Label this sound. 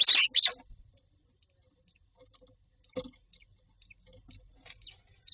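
myna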